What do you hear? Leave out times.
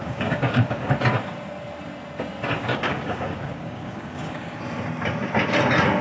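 Sumitomo hydraulic excavator's diesel engine running steadily under working load, with irregular metallic clanks and knocks from the bucket and arm as it digs and shifts earth.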